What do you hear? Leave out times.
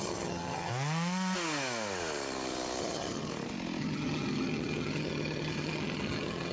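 Chainsaw cutting through a coconut palm trunk.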